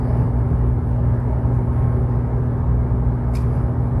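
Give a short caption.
Steady low hum and rumble with a few faint clicks of a metal pick working at a small steel e-clip on a gear.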